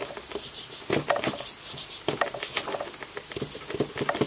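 Marker pen writing on a whiteboard: a quick, irregular series of short strokes as letters are drawn.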